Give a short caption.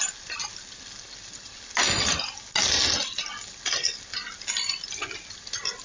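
Oil sizzling steadily in a frying pan as batter is spooned into tomato rings frying in it.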